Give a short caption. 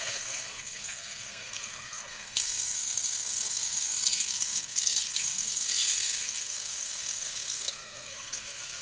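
Kitchen tap running into a stainless steel pot while rice is rinsed and swirled by hand.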